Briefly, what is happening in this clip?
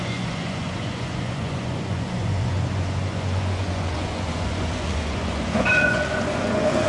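Electric tram approaching and passing on wet tracks.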